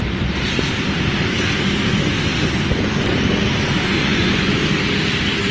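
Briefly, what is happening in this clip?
Street traffic on a slushy road: car engines running with tyres hissing through wet snow, slowly getting louder as a car draws near.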